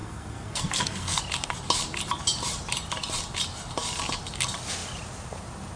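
Brass propane tee adapter and its fittings clicking and clinking as they are handled and screwed by hand onto a propane cylinder's valve: a quick run of small metallic ticks that stops about four and a half seconds in.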